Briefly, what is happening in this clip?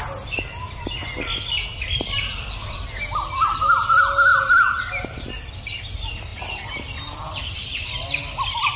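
Birds calling.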